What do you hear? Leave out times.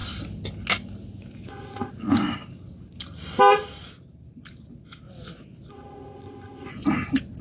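Close-miked chewing and slurping of spicy instant noodles, with scattered short clicks of metal forks against the plate.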